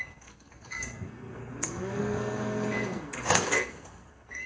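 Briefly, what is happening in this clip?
Kitchen knocks and bangs, several loud sudden ones, with two short spells of an appliance humming whose pitch rises and falls, and faint regular high ticks.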